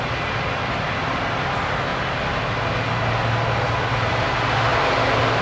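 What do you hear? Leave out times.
An engine running with a steady low hum, growing steadily louder as it comes nearer.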